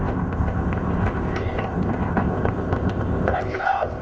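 Outdoor soccer-field ambience with distant, indistinct voices of players and spectators, and a louder call just before the end.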